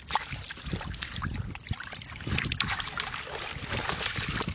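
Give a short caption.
Shallow muddy water sloshing and splashing in irregular bursts as a person wades barefoot and grabs at eels by hand.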